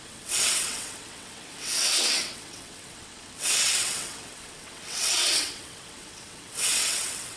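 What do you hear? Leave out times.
A woman breathing powerfully in and out through the nose, inhaling as each leg lifts and exhaling as it lowers.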